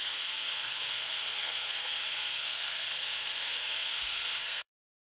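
Water from a kitchen sink sprayer pattering onto a bowl of fresh spinach leaves as they are rinsed, a steady hiss that stops abruptly near the end.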